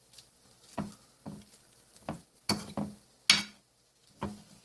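Metal potato masher mashing beans on a ceramic platter, about eight separate knocks at an uneven pace, the loudest about three and a half seconds in.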